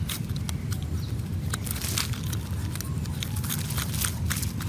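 A hand scraping and digging through dry soil and dead leaves to free a small toy truck: scattered crunches and rustles over a low steady rumble.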